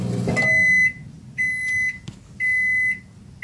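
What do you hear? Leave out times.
Toshiba microwave oven running with something burning inside.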